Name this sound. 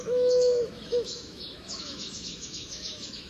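collared dove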